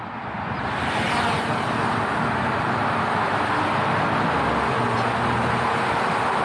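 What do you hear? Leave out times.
Small quadcopter drone's propellers whirring as it lifts off and hovers.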